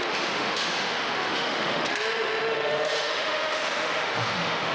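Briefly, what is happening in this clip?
Ice hockey game in a rink: a steady hum of crowd and arena noise, with sharp clacks of sticks and puck scattered through it.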